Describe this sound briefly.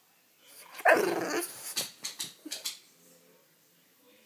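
French bulldog barking to wake its owner, in three short bouts.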